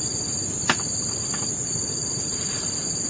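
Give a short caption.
A steady, high-pitched chorus of forest insects over an even rushing hiss.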